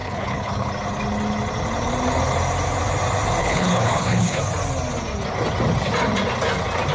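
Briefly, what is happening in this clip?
Cummins ISX15 diesel engine of a Kenworth T800 log truck pulling away and driving off, the revs rising and falling several times.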